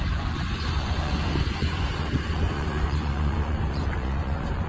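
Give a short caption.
Steady low rumble of many powerboat engines idling and running slowly together in a boat parade.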